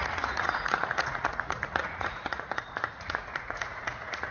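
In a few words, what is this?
applause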